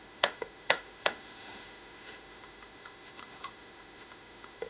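Sharp clacks from a Pelham monkey marionette as it is worked on its strings: four loud clacks in the first second and a half, then a scatter of lighter ticks.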